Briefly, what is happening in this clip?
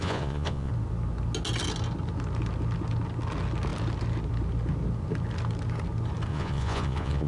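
Clear plastic zip-lock bag crinkling and rustling as hands open it and pull out a pair of slides.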